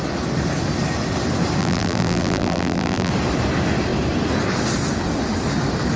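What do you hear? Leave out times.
Freight train cars rolling past at a grade crossing, steel wheels rumbling and clattering steadily on the rails.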